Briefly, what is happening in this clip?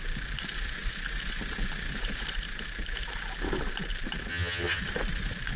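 Underwater coral-reef ambience: a faint, irregular crackle of small clicks and pops over a steady hiss.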